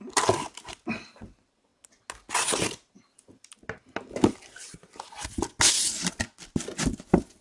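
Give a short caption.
Cardboard shipping case being opened and its sealed boxes handled.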